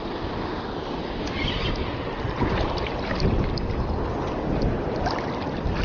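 Wind buffeting the microphone over the wash of surf and shallow water, a steady rumbling noise with a few faint ticks.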